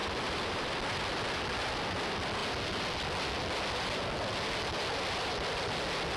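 Loud, distorted crowd noise, a steady dense rush with voices faintly under it, mixed with wind buffeting the microphone.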